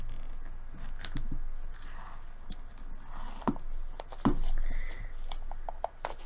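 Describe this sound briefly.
Fingers pressing and pinching slime topped with a clay layer in a plastic tub, making scattered small clicks and crackles with a few sharper snaps.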